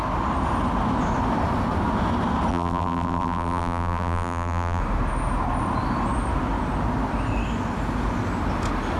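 Steady distant vehicle rumble, with faint short high chirps scattered above it.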